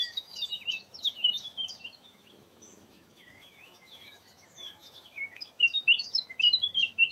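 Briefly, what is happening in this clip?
Songbirds singing: short phrases of quick chirping notes.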